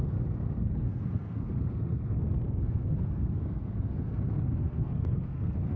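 Strong gusty wind buffeting the microphone: a loud, steady, low-pitched blustering noise.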